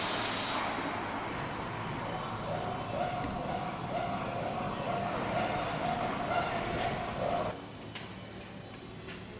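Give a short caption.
Pneumatic tool on an air line in a hangar: a loud hiss of air.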